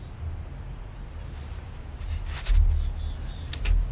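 Sinew lashing cord pulled and drawn tight around a wooden stringer-to-frame joint, giving short scratchy rasps about halfway through and again near the end, with two low thumps as the frame is worked, over a steady low rumble.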